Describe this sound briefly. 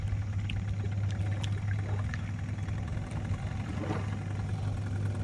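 A 1982 Evinrude 15 hp two-cylinder two-stroke outboard idling steadily as a low, even hum.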